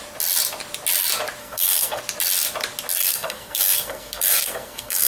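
Socket ratchet wrench clicking in short back-and-forth strokes, about two a second, as a bolt on the forklift's tilt cylinder mount is worked loose.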